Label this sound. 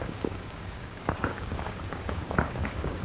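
film soundtrack noise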